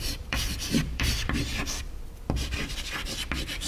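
A pen writing on paper: scratchy strokes with a few sharper taps of the tip.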